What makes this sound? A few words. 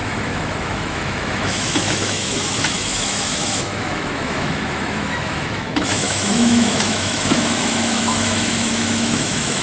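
compressed air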